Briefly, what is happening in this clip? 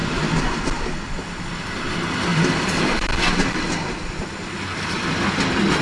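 A train moving through the station tracks: rumbling and clattering over the rails.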